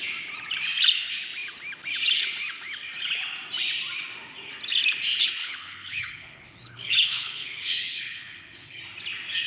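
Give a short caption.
Several hungry budgerigar nestlings calling in the nest box: their begging calls are chirps and squawks that come one after another, often overlapping, and never stop for long.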